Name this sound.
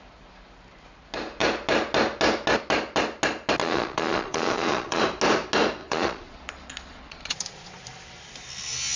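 wood lathe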